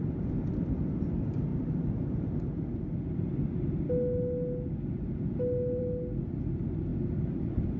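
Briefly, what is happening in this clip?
Steady cabin noise of a jet airliner in flight: engine and airflow noise, heaviest in the low end.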